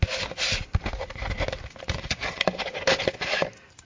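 A plastic paint mixing cup being handled and moved about, with irregular clicks, rubs and scrapes of the plastic against hands and the floor.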